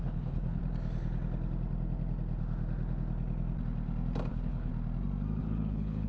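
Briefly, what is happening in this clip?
Honda CBR1000RR's inline-four engine pulling at steady revs under rushing wind noise.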